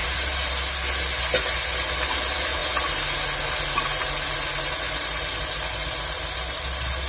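Onion, tomato and spice masala sizzling steadily in hot oil in a large metal kadhai. A steel ladle stirs it at first, with one short knock about one and a half seconds in.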